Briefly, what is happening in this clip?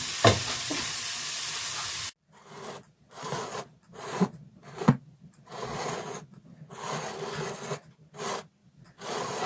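Sliced mushrooms sizzling in a non-stick frying pan, with many sharp clicks and scrapes as a wooden spatula stirs them against the pan.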